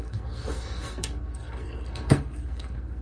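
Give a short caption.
Hands squishing and mixing rice with dal on brass plates, soft and wet, with a few short sharp sounds.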